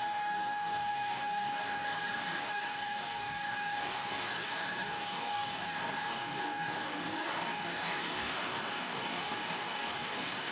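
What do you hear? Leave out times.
Altai M450 multi-rip saw running and sawing wood: a steady, loud machine whine and hum whose tone shifts a couple of times.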